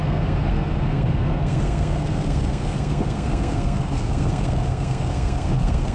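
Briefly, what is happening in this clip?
Inside the cabin of a Lexus LX 470 driving at highway speed on a rain-soaked road: steady road noise from the tyres on wet pavement over the low hum of its V8 engine.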